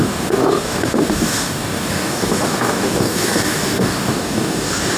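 Sharp knocks and clicks of fishing tackle against a plastic kayak hull while a fish is fought on a bent rod, loudest in the first second and a half. Smaller ticks follow as the fishing reel is cranked to bring the fish in.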